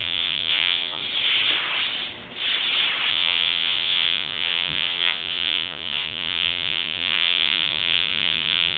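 Airbrush hissing as it sprays paint, fed at about thirty-five to forty psi, the hiss swelling and easing with the trigger and stopping briefly about two and a half seconds in.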